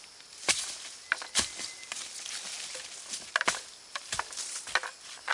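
Scattered, irregular knocks and crunches on dry ground, about eight sharp ones over six seconds, over a faint outdoor background.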